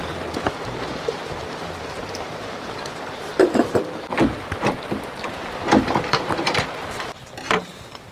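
Steady hiss of rain, with a run of sharp metallic clinks and knocks from about three seconds in as the enamel kettle's lid is handled on the stove top. The rain cuts off a little before the end.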